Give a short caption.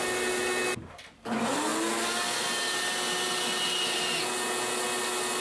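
Cordless drill driving quarter-inch lag screws into the attic stair's frame. The motor runs steadily under load.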